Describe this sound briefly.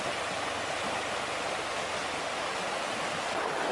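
A shallow, fast-flowing stream rushing steadily over rocks.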